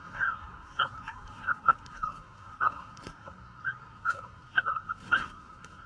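Beagle puppy whimpering in a string of short, high whines that bend up and down in pitch, about a dozen scattered through, while it fakes a hurt leg.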